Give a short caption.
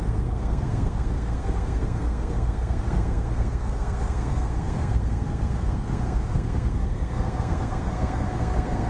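BMW R1250 GS Adventure's 1254 cc boxer-twin engine droning steadily at highway cruising speed, about 55–60 mph, under a constant low rumble of wind on the microphone.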